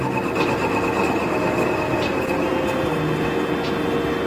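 Metal lathe running, its chuck spinning a steel bar while the lathe tool cuts it: a steady machine hum with a few faint ticks.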